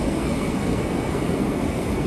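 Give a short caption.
Seoul Subway Line 8 train running through a tunnel, heard from inside the passenger car: a steady, loud low rumble of wheels and running gear, with a faint steady tone riding over it.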